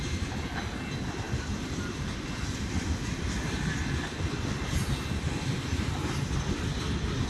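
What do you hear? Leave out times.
Freight cars of a long mixed freight train rolling past: a continuous heavy rumble of steel wheels on the rails.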